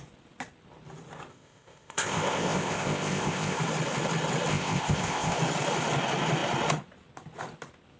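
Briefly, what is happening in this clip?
CMD 12-stitch mini household sewing machine stitching through denim.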